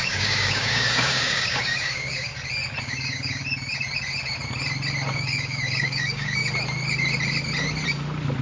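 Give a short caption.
Land Rover engine running and revving through an off-road section.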